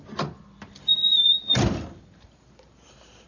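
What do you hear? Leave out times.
Pickup truck tailgate being opened: a couple of latch clicks, a short high squeak.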